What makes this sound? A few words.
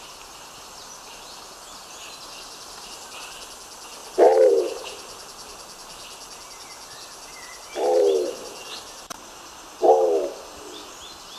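pigeon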